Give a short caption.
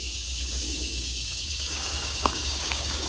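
Steady high insect chorus.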